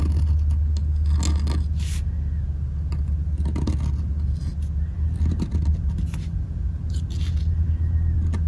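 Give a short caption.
Pointed steel nib scratching across paper in short, faint strokes as letters are written in ink, over a steady low hum.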